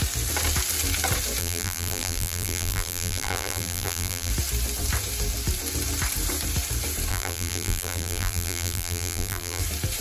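Sliced onions, green chillies and capsicum sizzling in hot oil in a kadai, stirred with a wooden spatula that gives frequent irregular taps and scrapes against the pan.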